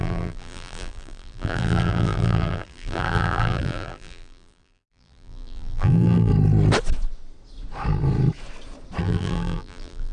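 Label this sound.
tiger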